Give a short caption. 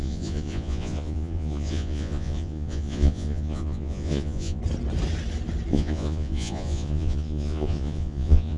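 A car engine idling steadily with a low, even hum, broken by a few sharp knocks.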